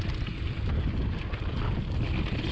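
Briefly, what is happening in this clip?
Mountain bike descending rough, rocky dirt singletrack: constant wind buffeting on the action camera's microphone, mixed with the clatter and rattle of the bike and tyres over rocks and ruts.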